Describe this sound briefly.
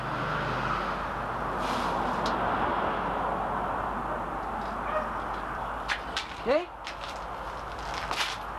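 Scattered sharp clicks and knocks from tools and a wooden moulding flask being handled, over a steady rushing background noise that swells and fades slowly.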